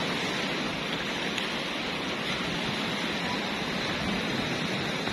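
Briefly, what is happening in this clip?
Surf breaking on a rocky beach: a continuous, even rushing wash of waves with no single crash standing out.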